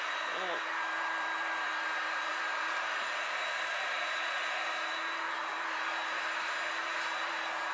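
Handheld electric heat gun running steadily: a rush of blown air with a steady motor whine in it.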